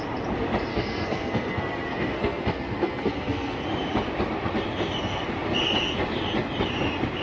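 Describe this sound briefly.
Passenger coaches of an express train passing at speed: a loud, steady rattle of steel wheels clattering over the rail joints.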